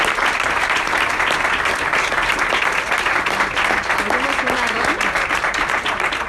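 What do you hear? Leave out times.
Audience applauding.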